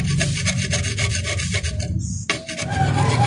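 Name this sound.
brake drum scraping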